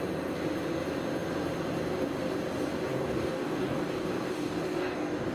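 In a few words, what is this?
lathe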